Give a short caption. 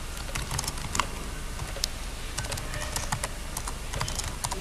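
Laptop keyboard typing: faint, irregular keystrokes.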